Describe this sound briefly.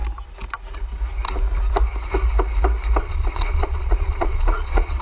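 Wind rumbling on a GoPro microphone as the bicycle rides along.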